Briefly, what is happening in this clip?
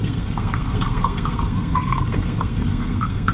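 Water poured into a glass jar onto powder.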